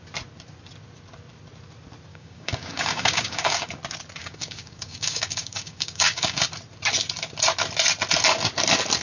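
Hockey card pack wrapper being torn open and crinkled by hand. Irregular crackling rustles start about two and a half seconds in and go on for some seven seconds.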